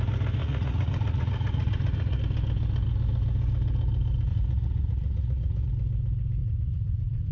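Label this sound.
car engine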